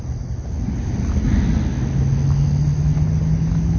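A low, steady mechanical hum, like an engine or a motor unit, that grows louder from about a second in, with insects chirping faintly behind it.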